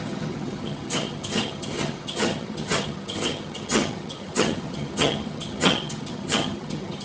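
A fire being kindled by hand in a hearth: short, noisy strokes, roughly two a second, begin about a second in and keep a steady rhythm.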